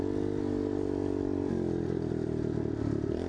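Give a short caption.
Kawasaki KLX110's small air-cooled single-cylinder four-stroke engine under way on a dirt trail, its pitch repeatedly climbing and dropping as it revs up and the throttle eases or the gears change. Rattle and scraping from the bike and tyres on loose dirt run under the engine.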